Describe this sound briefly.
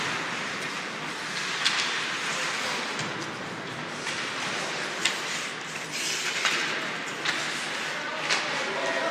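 Ice hockey play in an indoor rink.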